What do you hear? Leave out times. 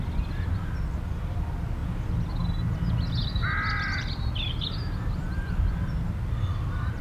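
Woodland ambience: birds calling at scattered intervals, several louder calls among fainter high chirps, over a steady low rumble.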